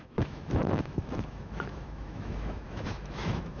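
Hands tousling and fluffing styled hair: a sharp knock about half a second in, a rustle around one second, then faint scattered handling noises.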